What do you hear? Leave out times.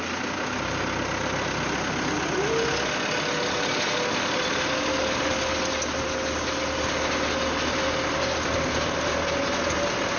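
Fiat tractor's diesel engine running.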